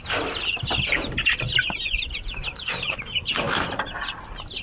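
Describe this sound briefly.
A flock of young chickens peeping and cheeping continuously.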